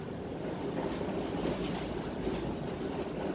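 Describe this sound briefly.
Tatra-Yug K1M8 tram heard from inside the passenger cabin as it pulls away.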